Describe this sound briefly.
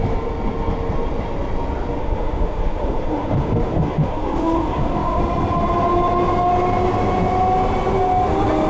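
Indian Railways EMU local train at speed, heard from the open doorway.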